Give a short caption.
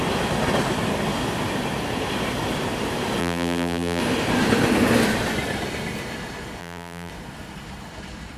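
Indian Railways WAP-7 electric locomotive and its train of coaches passing at speed, wheels clattering over the rails.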